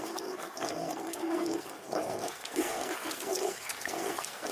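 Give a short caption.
Piglets grunting repeatedly with wet splashing as they root with their snouts in a muddy puddle.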